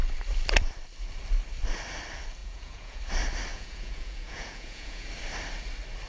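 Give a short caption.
Water rushing and splashing along a surfboard riding a small wave, with wind buffeting the microphone in a heavy low rumble.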